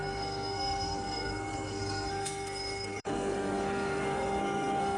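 Workshop machinery running steadily with a constant whine of several steady tones. It drops out for an instant about three seconds in.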